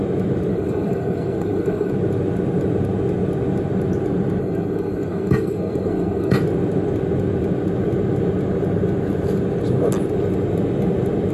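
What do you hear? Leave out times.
Tower 4.3 litre air fryer running, a steady whirring hum from its fan.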